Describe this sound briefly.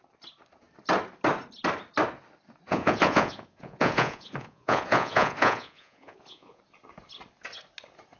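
Hammer striking a wood chisel, cutting the cracked wood out of a wooden door panel.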